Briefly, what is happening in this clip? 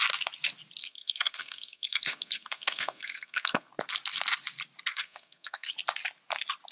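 Leopard chewing and biting raw meat, close up: irregular clusters of crunches and wet bites.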